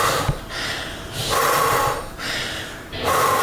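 A man breathing hard through his open mouth, winded after an intense round of burpees and deadlifts: three heavy breaths, about one every two seconds.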